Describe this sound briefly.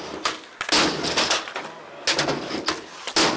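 Skateboard riding a wooden ramp and concrete: wheels rolling with several loud clacks and slaps as the board hits the ramp and lands.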